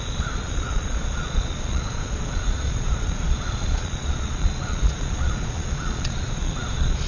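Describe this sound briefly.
Woodland ambience: steady high insect trilling.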